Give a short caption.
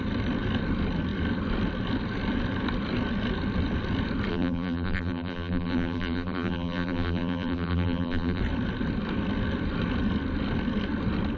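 Steady wind rush on a road bike's handlebar-mounted camera while riding at speed, mixed with the rumble of the tyres on asphalt.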